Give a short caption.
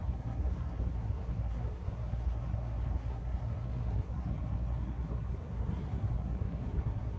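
Steady low rumble of a semi-truck at highway cruising speed, engine and road noise heard from inside the cab.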